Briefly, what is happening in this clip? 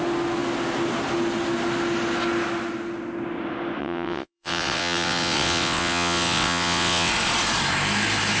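Loud, steady machinery noise with a constant hum.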